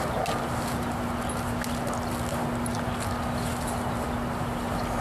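A saddled horse lowering itself to lie down on grass: two faint sharp knocks, about half a second and two seconds in, over a steady hiss and a low hum.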